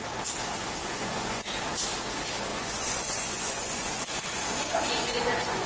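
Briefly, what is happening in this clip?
CO2 laser cutting machine running through a cutting cycle on 1.1 mm ITO glass.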